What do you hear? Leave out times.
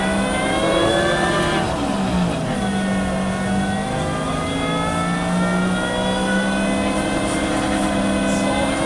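Harley-Davidson LiveWire electric motorcycle run up on a display stand.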